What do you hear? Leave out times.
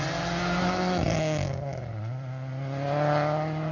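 Rally car at full throttle on an asphalt sprint stage.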